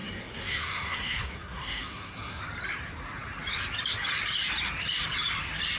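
A flock of parrots squawking and chattering in a tree, the calls growing louder and denser about two-thirds of the way through.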